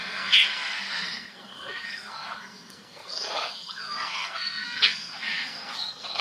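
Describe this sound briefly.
Many birds calling at once in a continuous chatter.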